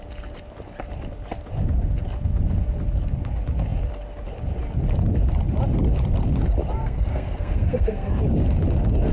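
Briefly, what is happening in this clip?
Heavy rumbling buffeting and jostling noise on a body-worn camera while an airsoft player runs, with footfalls and rattling kit.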